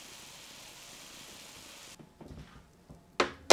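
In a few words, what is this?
cooking pan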